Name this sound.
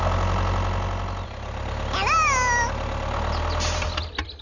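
tractor engine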